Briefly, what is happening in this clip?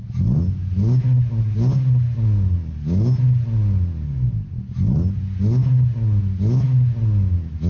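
Honda Civic engine with an aftermarket full exhaust and air intake, revved over and over in short blips from idle.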